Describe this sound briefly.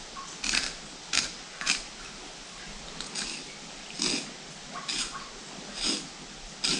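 Fillet knife cutting through a northern pike's flesh along the Y bones.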